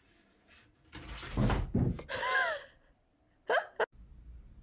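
A cat dropping from the top of a wardrobe: a loud thump and scrabble about a second in. Then come short high cries whose pitch slides up and down, one near the middle and a quick rising one near the end.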